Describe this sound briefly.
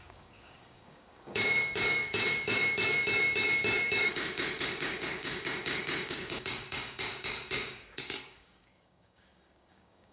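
Blacksmith's hammer striking hot steel on an anvil.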